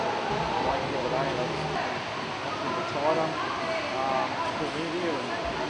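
Indistinct chatter of people talking in a gym, over steady room noise; no words are clear.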